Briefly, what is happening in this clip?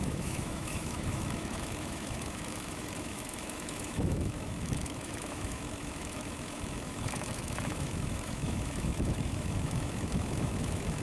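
Wind buffeting the microphone of a camera on a moving bicycle: a deep, uneven rush of noise that keeps on without a break.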